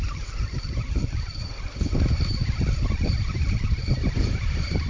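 Wind buffeting the microphone in irregular gusts, over the faint steady whine of a spinning reel being cranked to reel in a hooked fish.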